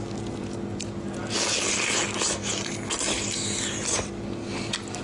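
Raw marinated shrimp being peeled by hand: its shell crackles and crunches as it is pulled away from the flesh. The crackling is loudest for about a second starting near two seconds in, followed by a few sharp clicks.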